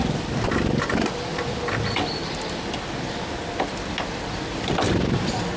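Great tits at a wooden bird feeder: a scatter of sharp taps of beaks and feet on the wood as they peck at seed, with two louder rustling flurries of arriving and leaving birds, about half a second in and about four and a half seconds in.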